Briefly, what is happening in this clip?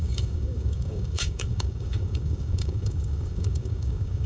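Scattered sharp clicks and knocks over a steady low rumble.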